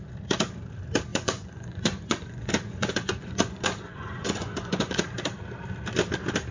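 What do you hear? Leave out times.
Two spinning Beyblade Burst tops, Caynox and Cognite, clashing over and over in a plastic stadium.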